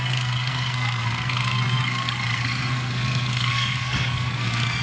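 Tank driving across rough ground: a steady low engine drone with faint high whining tones that rise slightly.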